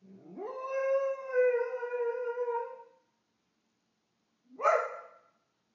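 Doberman howling: one long howl that glides up at the start and then holds steady for about three seconds, then a short second howl about four and a half seconds in.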